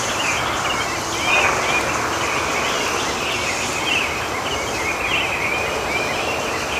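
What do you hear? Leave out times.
A chorus of songbirds chirping without pause, many short quick notes, over a steady high-pitched hiss.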